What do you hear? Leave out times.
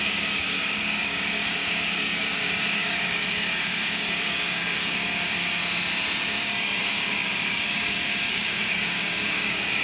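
Automatic gantry saw's large circular blade cutting through a wet concrete slab: a loud, steady grinding whine with a strong high tone that holds without a break.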